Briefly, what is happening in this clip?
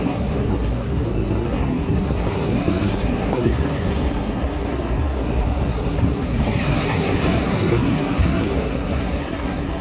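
Sea waves washing onto the shore, rising and falling in slow swells, with wind buffeting the microphone.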